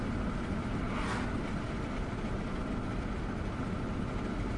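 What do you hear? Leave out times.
Steady road and drivetrain noise inside the cabin of a Toyota Camry Hybrid being driven.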